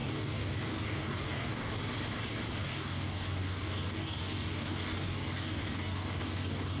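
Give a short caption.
Diesel locomotives of a CSX-powered freight train working hard up a grade, their engines droning steadily and growing louder as the train approaches.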